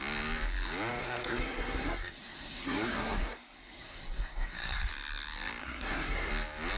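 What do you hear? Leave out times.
Motocross bike engine revving up and down over and over as the bike accelerates and backs off through the jumps and turns, heard from the rider's helmet, with a steady rushing hiss over it.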